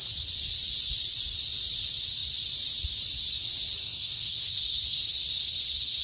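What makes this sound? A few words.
cicada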